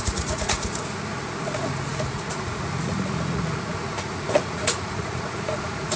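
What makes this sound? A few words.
parrot wings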